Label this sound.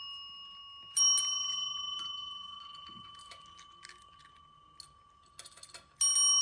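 service bell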